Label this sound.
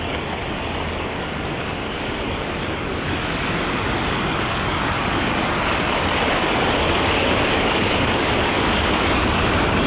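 ocean waves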